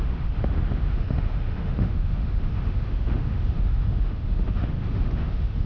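Wind buffeting the microphone and heavy rain pouring down in a thunderstorm, a steady loud rumble with scattered sharp ticks of raindrops.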